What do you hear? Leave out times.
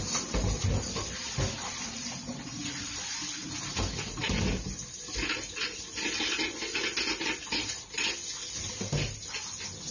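Tap water running and splashing into a stainless steel kitchen sink during hand dishwashing, with knocks and clinks of a metal pot and dishes against the sink.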